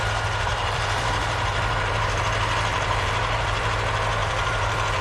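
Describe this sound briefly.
A heavy vehicle's engine running steadily at an even pitch, with no revving.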